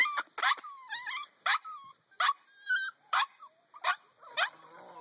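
Eight-week-old husky puppies yipping and whimpering: short, sharp yips about once a second, with thin, wavering whines between them.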